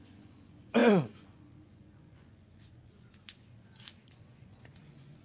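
A short, loud vocal sound falling in pitch, about a second in, with a few faint clicks around it.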